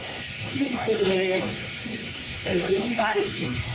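People talking in the background, with a short murmur about a second in and another near three seconds, over a steady hiss.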